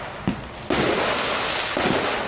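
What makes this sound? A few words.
fireworks cake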